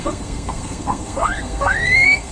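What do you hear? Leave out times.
Guinea pig squealing while a hand holds it down.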